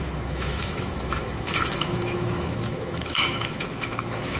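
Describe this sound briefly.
PVC pipe fittings handled and pushed together: a string of scattered plastic clicks and knocks.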